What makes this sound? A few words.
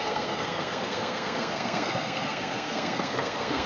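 river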